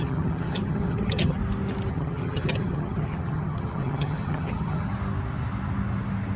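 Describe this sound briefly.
Steady hum of a distant engine.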